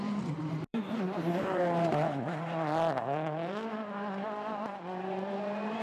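Rally car engines under hard driving, the revs rising and falling with throttle lifts and gear changes. There is a brief gap in the sound about half a second in.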